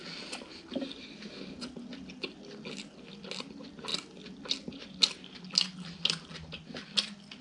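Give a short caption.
Close-miked chewing of a soft pancake filled with pepper salad.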